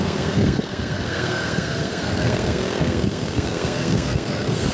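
Wind buffeting the microphone of a camera carried on a moving bicycle: a steady rushing rumble, with motorcycle traffic passing on the road.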